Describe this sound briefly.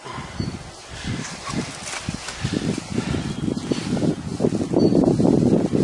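Irregular rustling and scuffing of a dead black bear being lifted by a leg, shifted and handled on dry forest ground, with footsteps.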